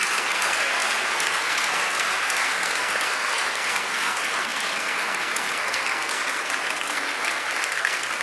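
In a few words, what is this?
audience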